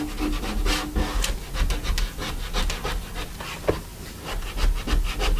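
A plastic ID card used as a squeegee scraping in repeated short strokes over static-cling window film on wet glass, pressing the film flat and working out water and air bubbles.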